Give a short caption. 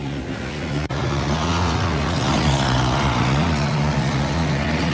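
Motocross bikes' engines revving hard and shifting as riders accelerate out of a turn and past on the dirt track, the pitch rising and falling with each gear change.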